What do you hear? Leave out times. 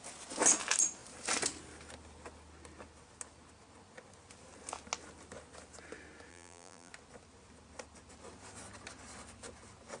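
Small bolts, washers and nuts being handled by hand.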